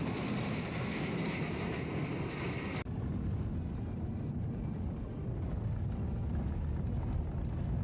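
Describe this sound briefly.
A multi-trailer road train driving past close by on a gravel road.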